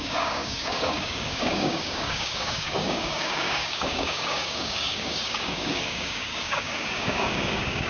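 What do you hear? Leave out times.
High-pressure washer jet hissing steadily as it sprays mud off the steel dump body and chassis of a truck, the sound shifting a little as the jet moves over different surfaces.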